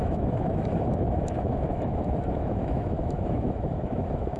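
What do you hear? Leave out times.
Kawasaki Versys motorcycle riding on a wet road.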